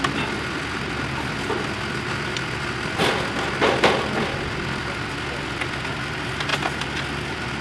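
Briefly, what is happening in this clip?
Steady engine-like drone with a few sharp knocks.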